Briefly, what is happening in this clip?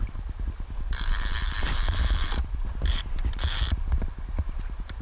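Fly reel's ratchet buzzing in about ten short bursts.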